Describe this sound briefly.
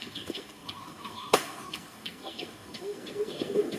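Wild birds calling in forest: chirps and repeated mid-pitched calls.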